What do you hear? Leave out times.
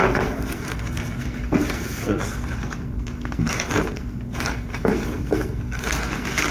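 Wrapping paper rustling and crinkling in irregular crackles as it is cut, folded and crumpled around a gift box.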